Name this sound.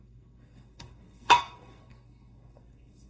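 rice paddle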